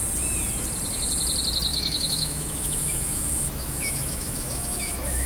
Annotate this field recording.
Ambience from Agora, Ancient Messene, with distant amplified voice echoing from the hills. Thanks to Tuned City